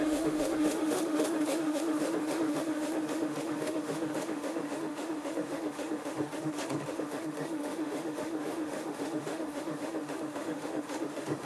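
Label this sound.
sewing machine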